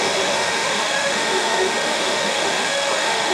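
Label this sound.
lathe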